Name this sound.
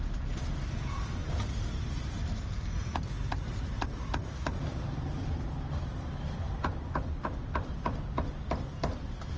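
cleaver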